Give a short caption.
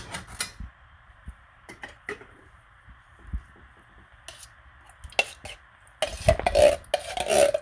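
A metal spoon clinking and scraping against a can and a glass baking dish as cherry pie filling is scooped out, in short separate clatters with brief ringing.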